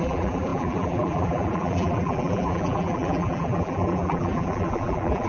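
Fishing boat's engine running steadily, with a brief tick about four seconds in.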